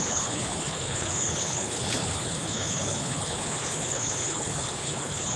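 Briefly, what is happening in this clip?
Insect chorus of the forest.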